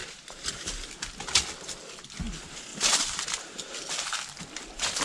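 Hiker breathing hard on a steep uphill trail, a loud breath about every second and a half, with footsteps crunching on dry leaves and dirt.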